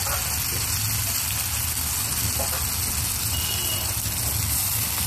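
Ground masala paste sizzling in hot oil in an aluminium kadhai over a wood fire: a steady frying hiss. It swells slightly near the end as a bowl of liquid is poured into the pan.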